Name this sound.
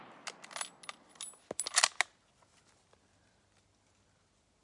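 rifle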